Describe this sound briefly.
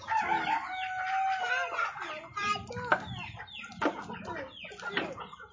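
Chickens clucking around the yard.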